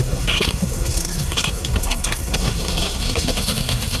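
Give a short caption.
T-bone steak searing in oil in a skillet: irregular small crackles, pops and squeaks of spitting fat over a steady low rumble.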